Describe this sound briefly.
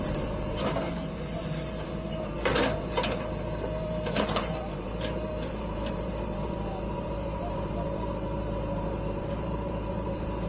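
JCB 3DX Eco backhoe loader's diesel engine running steadily under hydraulic load as the backhoe works soil.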